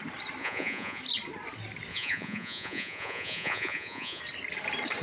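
Small birds chirping on and off, with a few short squirts of milk into a plastic bucket as a cow is milked by hand. The two sharpest squirts come late, one near the end.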